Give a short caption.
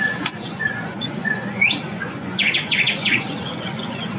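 Wild birdsong: several birds chirping and singing, with many short high calls, some sliding in pitch, and quick rapid trills.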